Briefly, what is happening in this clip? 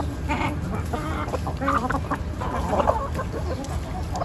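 A flock of hens and roosters clucking as they feed.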